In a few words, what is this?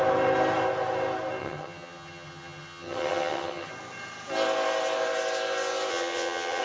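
train horn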